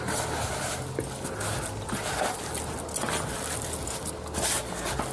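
Hands rustling paper and then kneading raw minced meat in a bowl: soft squelching with a few sharp clicks.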